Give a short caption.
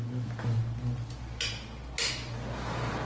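Footsteps and handling clicks in a small tiled room over a low steady hum.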